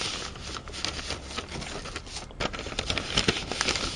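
Paper and cellophane packaging rustling and crinkling under the hands as craft supplies are pulled from a paper bag, a steady run of small crackles with a few sharper clicks.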